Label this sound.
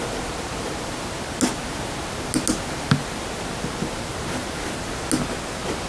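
computer mouse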